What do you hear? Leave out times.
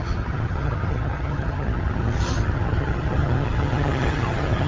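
Street traffic.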